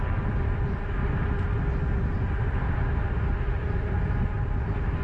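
Wind buffeting an action camera's microphone on a moving e-bike, with tyres rolling on asphalt and a faint steady hum. There is a brief click near the end.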